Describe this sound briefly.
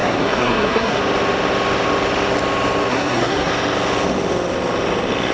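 Metal lathe taking a facing cut across a rough steel blank: the motor and drive run steadily under the tool cutting the spinning face.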